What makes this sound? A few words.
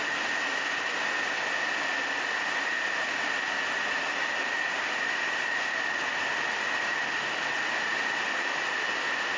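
whine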